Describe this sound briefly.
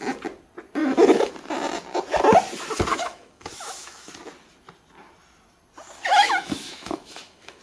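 A tape-wrapped cardboard shipping box being handled and turned over on a countertop: irregular scraping and rustling of cardboard and packing tape in several spells, with a few light knocks.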